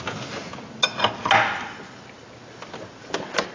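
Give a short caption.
Metal hand tools being picked up and handled.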